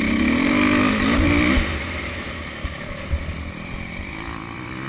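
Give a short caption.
Motocross dirt bike engine heard from on the bike, revving up and easing off again and again as it is ridden around the track. There are rumbling wind noise and frequent sharp knocks.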